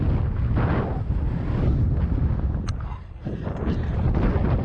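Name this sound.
wind noise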